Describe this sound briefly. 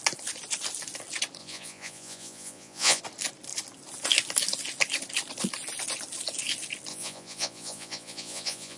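Close-up eating sounds: crunchy biting and chewing of a tortilla wrap filled with crisp lettuce and glazed fried chicken, in irregular quiet crunches.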